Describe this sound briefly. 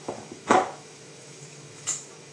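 A spoon clinking against an amber glass mixing bowl while scooping thick cake batter: about eight separate taps at uneven intervals.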